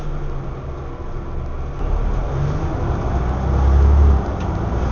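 Scania OmniDekka double-decker bus's diesel engine running, heard from inside the passenger saloon as a deep drone under road noise. The drone swells louder about four seconds in.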